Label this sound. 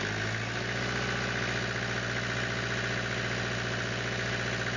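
diesel engine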